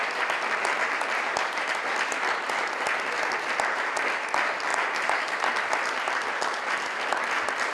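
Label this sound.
audience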